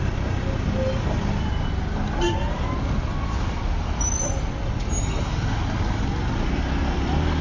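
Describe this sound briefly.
Motorcycle engine running while riding in city traffic, under a steady rush of wind and road noise.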